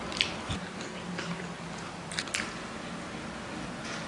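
A person chewing a mouthful of sauced fried chicken close to the microphone, with a few short sharp clicks.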